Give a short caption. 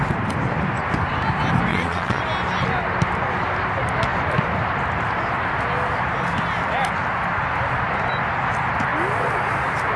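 Indistinct chatter of sideline spectators and players at an outdoor soccer game, a steady wash of distant voices.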